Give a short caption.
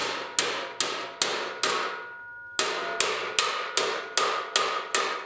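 Hammer blows on a steel checker plate clamped in a vise, bending its edge over.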